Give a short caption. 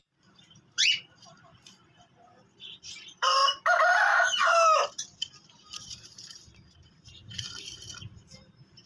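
Bird calls.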